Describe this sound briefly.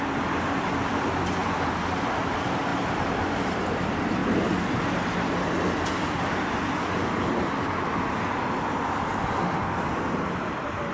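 The Rolls-Royce RB211 turbofans of a Boeing 747-400F freighter run after landing.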